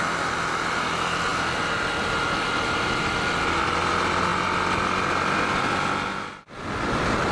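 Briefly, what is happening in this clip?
Yamaha YB125SP's 125 cc single-cylinder engine running at a steady cruise, with wind and road noise on the microphone.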